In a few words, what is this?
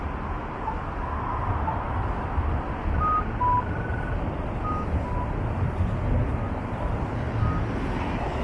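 traffic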